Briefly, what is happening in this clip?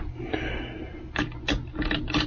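Irregular light clicks and taps of a screwdriver and small metal parts being handled in the upturned rifle's action while its screws are worked out, about ten in all.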